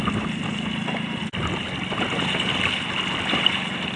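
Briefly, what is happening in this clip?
Wind buffeting the microphone and water splashing and lapping against a boat's hull, over a steady low hum.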